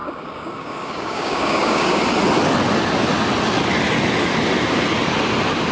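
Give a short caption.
Tokaido Shinkansen train passing through the station at speed without stopping.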